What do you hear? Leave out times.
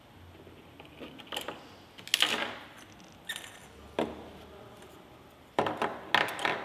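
Small 3D-printed plastic parts being handled and pressed together by hand, an irregular run of sharp clicks and short scrapes as a printed tyre is worked onto its wheel hub.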